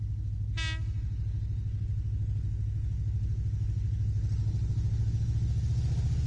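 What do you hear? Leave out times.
Diesel freight train approaching and passing close by. The locomotive's engine drone grows steadily louder.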